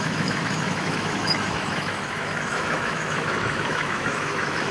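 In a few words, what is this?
voices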